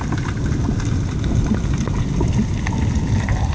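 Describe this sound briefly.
Underwater sound through a camera's waterproof housing.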